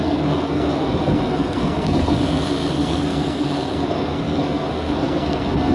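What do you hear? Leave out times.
Wind rushing and buffeting over a bicycle-mounted Garmin VIRB action camera's microphone at about 30 km/h, mixed with road noise from a riding group of road bikes.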